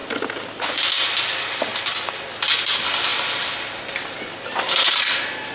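Metallic clinking and jangling in three short bursts about two seconds apart.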